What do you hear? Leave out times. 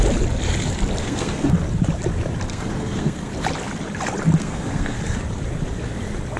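Wind buffeting a chest-strapped GoPro's microphone as a low rumble, with scattered short rustles and knocks as a magnet-fishing rope is thrown out and hauled back in by gloved hands.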